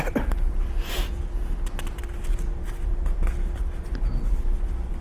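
Pen and paper handling at a desk: two sharp clicks near the start, a short rustle about a second in, then faint scratching and small ticks, over a steady low electrical hum.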